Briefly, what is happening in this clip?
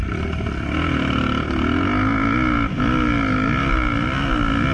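Motocross dirt bike engine heard from the bike itself as it is ridden round the track, its pitch rising and falling over and over as the throttle is worked and gears change, with wind and rushing noise over it.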